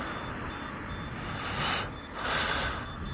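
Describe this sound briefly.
Wind buffeting the microphone in uneven gusts.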